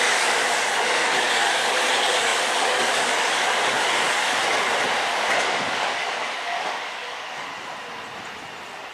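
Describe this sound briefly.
Sotetsu 10000 series ten-car electric train passing through the station without stopping.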